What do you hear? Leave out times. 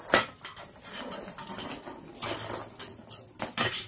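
Aluminium drink can knocking and rattling on a wooden floor as a sun conure pecks and shoves it with its beak.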